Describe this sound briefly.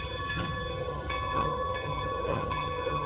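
A steam locomotive pulling out.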